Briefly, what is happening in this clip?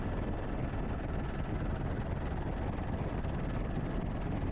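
Helicopter in flight heard from inside its cabin: loud, steady rotor and engine noise that does not change.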